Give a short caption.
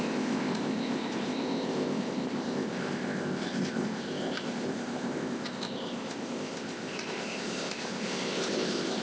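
Steady roadside traffic noise.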